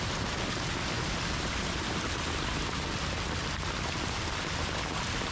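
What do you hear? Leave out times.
Heavy rain falling steadily: a dense, even hiss with no let-up.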